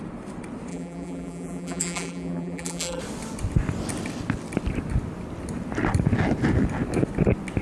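Scattered small clicks and knocks of a screwdriver working the tool head mounting screw on a 3D printer's carriage, along with handling of the tool head. They start about two and a half seconds in and come more often near the end.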